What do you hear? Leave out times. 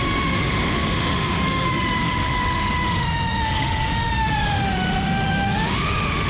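GEPRC CineLog 35 cinewhoop quadcopter's brushless motors and propellers, heard from the drone itself.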